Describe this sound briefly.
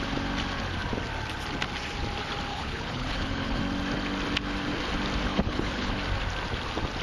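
Small outboard motor of a coaching launch running.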